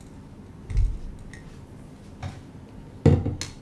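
Dull thumps and a short clatter from a hand iron being pressed down on quilt pieces on a wool pressing mat and then set aside. The loudest thump comes about three seconds in.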